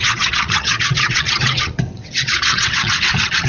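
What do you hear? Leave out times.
Wire whisk beating a thin gram-flour and curd batter in a bowl.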